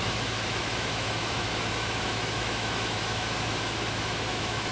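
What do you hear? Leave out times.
Cessna 172's engine and propeller droning steadily, heard from inside the cabin.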